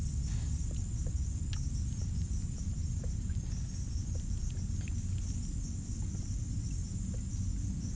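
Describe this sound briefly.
A steady, high-pitched chorus of night insects trilling, over a continuous low rumble.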